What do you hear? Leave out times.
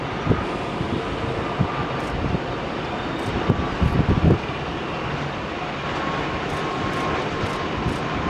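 Airbus A330-300's Rolls-Royce Trent 700 jet engines at approach power as the airliner comes in low to land.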